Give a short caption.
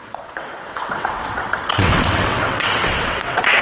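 Scattered sharp clicks and taps over a low background hiss.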